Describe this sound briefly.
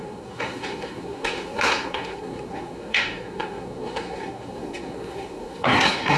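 Power cord and plug being handled and plugged in: scattered plastic clicks and knocks.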